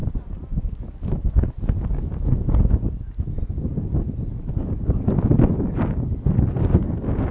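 Wind buffeting the microphone: a loud, gusty low rumble that swells and drops unevenly.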